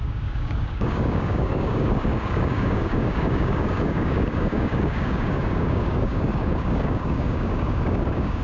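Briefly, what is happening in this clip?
Car driving on a highway.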